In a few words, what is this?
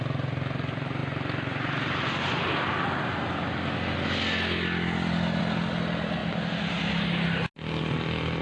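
traffic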